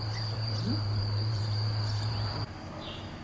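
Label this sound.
cat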